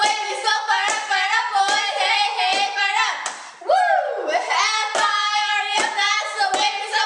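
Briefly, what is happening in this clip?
Two girls chanting a cheer in unison.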